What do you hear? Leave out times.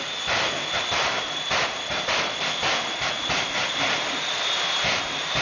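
Jet engines of two jet trucks running loud at the drag strip start line, with a steady high whine. Rapid irregular crackling runs through the first two-thirds.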